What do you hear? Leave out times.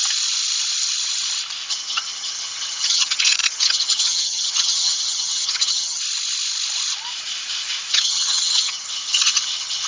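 Steel plane iron from a Stanley Bailey No. 5 being scrubbed back and forth on abrasive paper: a continuous scratchy hiss with frequent sharp clicks as the blade is pushed and lifted.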